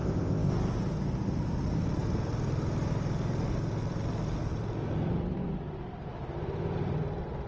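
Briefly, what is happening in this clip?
Go-kart engine running under throttle, heard from on board the kart, its pitch rising and falling repeatedly as the kart speeds up and slows.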